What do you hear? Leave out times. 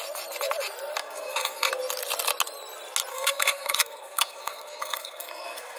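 Scissors snipping paper labels, with small cards handled and set down on a table.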